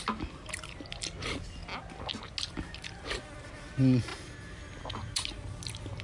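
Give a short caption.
Eating goat noodle soup from a metal spoon: slurping broth, with wet lip smacks and chewing.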